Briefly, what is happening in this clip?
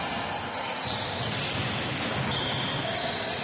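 Basketball bouncing on a court during play, over a steady background of game noise.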